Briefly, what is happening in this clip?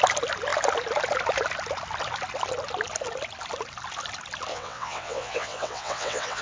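Shallow small river trickling and babbling over stones and around reeds, a steady rushing splash.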